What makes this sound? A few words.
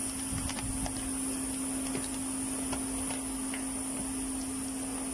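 packing machine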